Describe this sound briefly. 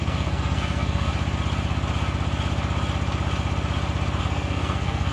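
A few short clicks and knocks.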